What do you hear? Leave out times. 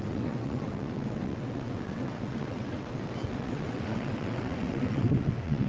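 Sea surf washing onto the shore at night, a steady rush of breaking waves, with wind buffeting the phone's microphone.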